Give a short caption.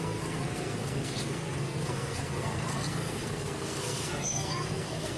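Street-market ambience: voices talking in the background over a steady low hum.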